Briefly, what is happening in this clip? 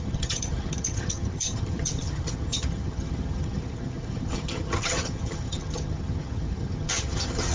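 Cardboard shipping box being opened by hand: scattered sharp clicks and scrapes.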